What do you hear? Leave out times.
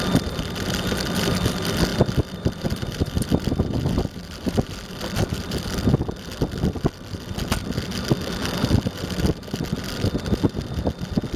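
Eglide electric skateboard rolling over pavement, heard from a camera on the board: steady wheel and deck noise with constant small rattles and bumps, wind on the microphone, and a faint steady whine.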